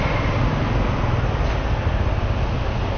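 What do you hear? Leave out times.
Chicken pieces deep-frying in a large wok of bubbling oil, a steady sizzling hiss over a continuous low rumble.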